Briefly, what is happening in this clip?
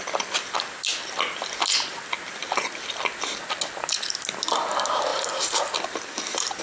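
Close-up chewing of a baked egg-and-cheese casserole.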